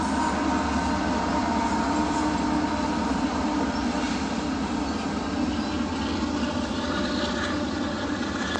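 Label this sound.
freight train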